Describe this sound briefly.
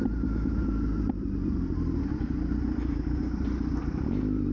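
Kawasaki Z900's inline-four engine running at low revs while the motorcycle rolls slowly.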